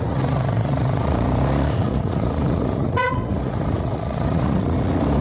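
Motorcycle engine running as it is ridden at low speed, with one short horn beep a little past two and a half seconds in.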